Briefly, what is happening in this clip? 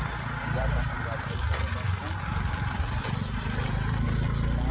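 Motorbike riding along a road, its engine and road noise running steadily, with wind buffeting the phone's microphone in loud low swells a few times.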